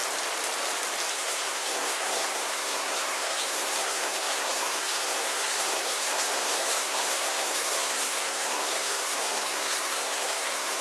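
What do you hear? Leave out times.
Steady rainfall: an even hiss of many drops landing on a surface, with no lulls or gusts.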